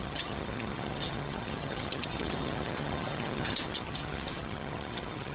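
Light scratching and soft clicks of hands rolling sliced deli meat and cheese on a paper plate, over a steady background hiss; a sharp click about three and a half seconds in is the loudest.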